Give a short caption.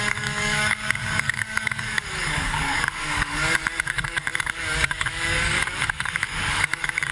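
125cc two-stroke kart engine at racing speed. Its pitch climbs steadily along the straights and drops sharply each time the kart brakes for a corner, several times over, under heavy wind buffeting on the helmet-mounted microphone.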